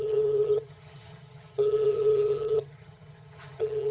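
Telephone call-progress tone heard from a mobile phone: beeps of one steady pitch, each about a second long and about a second apart, three in all, over a steady low hum.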